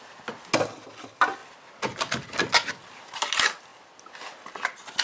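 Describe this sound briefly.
Irregular clinks and knocks of things being handled.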